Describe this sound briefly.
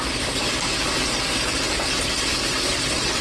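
Steady sizzling hiss of chicken frying in hot oil.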